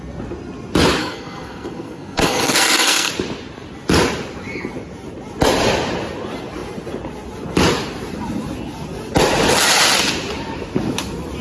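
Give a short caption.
Aerial fireworks going off in a steady string.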